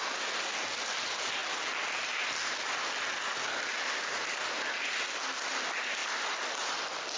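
Audience applauding, loud and even.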